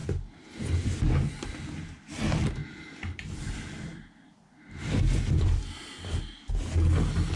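Shrink-wrapped cardboard model kit box being handled on a workbench: irregular rustling, rubbing and light bumps in several bursts with short pauses between them.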